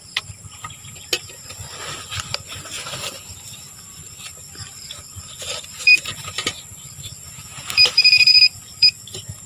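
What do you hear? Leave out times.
Handheld pinpointer metal detector lowered into a tree hollow beeping.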